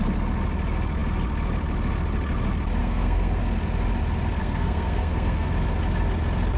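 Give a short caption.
Farm tractor engine running just after being started, a steady loud rumble.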